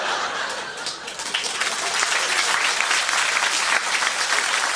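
Live audience applauding, the clapping growing denser and louder about one and a half seconds in.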